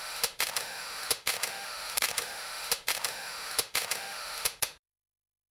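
Camera shutter firing in a rapid series, about six releases just under a second apart, with a motor-drive whir between the clicks. It cuts off suddenly near the end.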